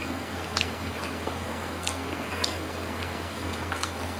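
Close-miked chewing of nori-wrapped baked sushi, with several short wet clicks and smacks scattered through, over a steady low hum.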